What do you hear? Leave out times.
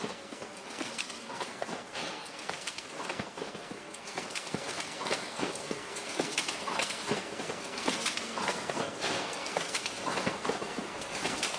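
Marden Edwards BX100FF overwrapping machine running at about 35 cartons a minute, a dense, steady mechanical clatter of many small clicks from its moving parts.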